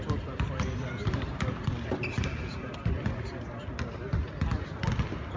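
Basketballs bouncing on a court, many quick thumps several times a second, under a murmur of background voices.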